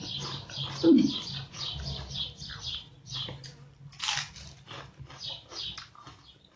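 Birds chirping steadily in quick short notes, about three a second. Near the start a woman gives two short falling 'mmm' hums about a second apart, savouring a mouthful of food.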